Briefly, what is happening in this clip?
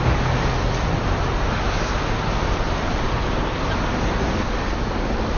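Engine noise from F-15 Eagle fighter jets manoeuvring overhead, loud and wavering in pitch as they pass.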